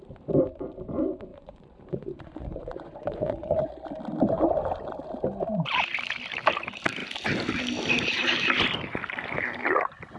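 Muffled underwater gurgling and water noise picked up by a free-diver's camera. About five and a half seconds in comes a louder hissing rush of water and air lasting about four seconds, then quieter clicks and gurgles.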